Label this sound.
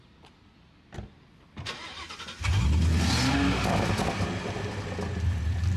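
car engine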